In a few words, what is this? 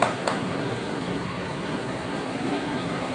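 clapping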